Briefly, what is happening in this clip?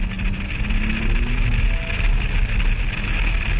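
BMW car engine pulling hard and easing off several times, its pitch rising with each acceleration, under a heavy low wind rumble on an outside-mounted microphone.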